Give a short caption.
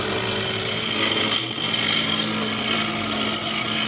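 A Jet mini wood lathe is switched on and its motor hums steadily. A hand-held turning tool cuts into the spinning glued-up wooden rolling pin blank with a rough, uneven scraping.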